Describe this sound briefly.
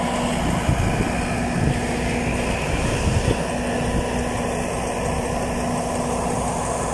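An engine idling steadily with a faint hum, over the wash of surf.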